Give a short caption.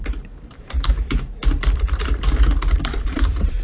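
Typing on a computer keyboard: a run of quick key clicks with a couple of brief pauses.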